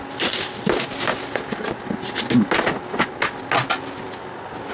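A trading-card box being opened by hand: its lid is worked loose, lifted off and set down, giving about ten irregular clicks, knocks and short scrapes.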